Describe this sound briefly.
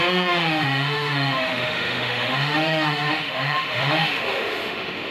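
Engine-driven saw on a sawmill cutting a large mahogany log.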